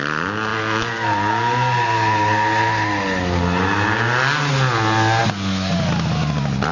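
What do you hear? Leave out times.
Stunt motorcycle engine revving up and down repeatedly.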